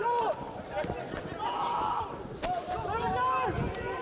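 Rugby players shouting short calls over a ruck, with a few sharp knocks in between.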